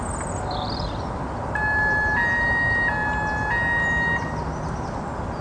North Manchester - 7 Hours Later Alarm Still Bleeping
An alarm still ringing over 7 hours later.